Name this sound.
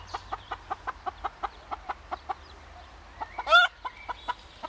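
chicken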